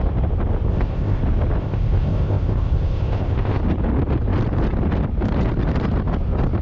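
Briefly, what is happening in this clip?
Wind rushing over the microphone on a touring motorcycle cruising at highway speed, over the steady low drone of its engine.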